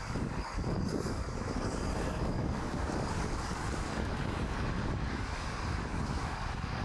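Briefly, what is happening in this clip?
Steady wind noise buffeting the microphone.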